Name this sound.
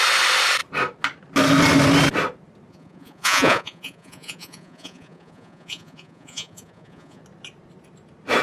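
electric drill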